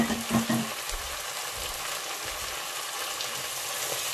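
Tomato-and-pepper stew sizzling steadily in a frying pan, with a few knocks in the first second as the boiled eggs settle and the spoon touches the pan.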